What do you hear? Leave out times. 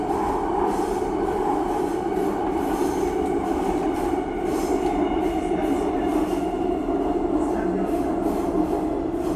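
A subway train running at speed over the tracks through a tunnel, heard from inside the carriage. It makes a steady, loud rumble with a droning hum and wheel noise, with faint clacks over the rails.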